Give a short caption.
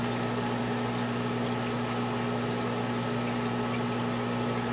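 Aquarium aeration running: a steady low electric hum with water bubbling and trickling as air stones bubble in the tank.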